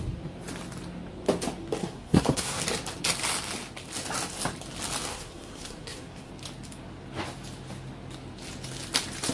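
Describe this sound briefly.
Plastic snack wrappers crinkling and rustling in uneven bursts as a hand rummages through a pile of wrapped sweets and boxes, with a few sharp knocks as packs are moved and set down.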